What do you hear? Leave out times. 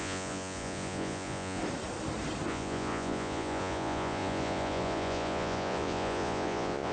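Passenger train hauled by an SECR P class steam tank engine running past close by, its coaches' wheels rolling over the rails.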